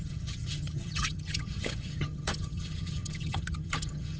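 Metal shovel digging into wet mud: irregular squelches and scrapes as the blade cuts and levers the mud, over a steady low rumble.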